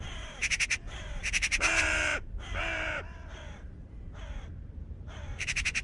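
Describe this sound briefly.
Raven calling over and over: about two dozen harsh, rasping croaks, some in quick clusters and many sliding down in pitch.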